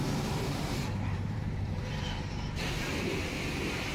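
Street noise: a steady low motor hum under loud hissing that drops away for a couple of seconds in the middle and returns.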